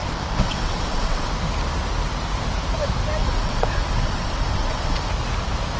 Berliner Vorstadt, Potsdam, Deutschland - Volleyball
Beachvolleyball auf dem Gelände der Schiffbauergasse